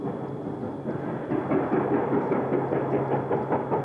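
Western Maryland Scenic Railroad's 2-8-0 steam locomotive No. 734 chuffing in a steady rhythm of exhaust beats, about four a second, working hard under load. The beats grow louder about one and a half seconds in.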